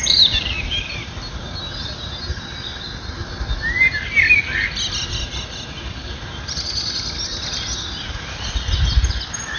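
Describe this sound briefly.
Small birds chirping and singing on and off, over an uneven low rumble on the microphone.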